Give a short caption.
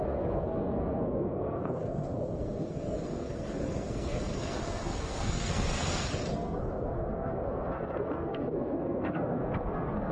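Turbulent water of a water-park wild river ride rushing and churning, loud and steady.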